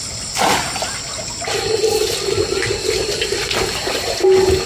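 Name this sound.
water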